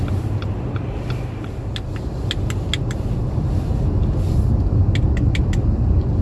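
Low engine and road rumble inside a car's cabin, with a run of light, evenly spaced ticks, about two or three a second, like a turn-signal indicator as the car turns in. Later come a few sharper, irregular clicks and rattles.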